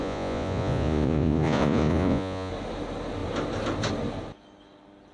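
Sliding doors of an Island Line Class 483 (ex-London Underground 1938 stock) train closing: a swelling rush of noise as the doors slide shut about one and a half seconds in, then a few sharp knocks as they meet and lock. The sound drops away suddenly near the end.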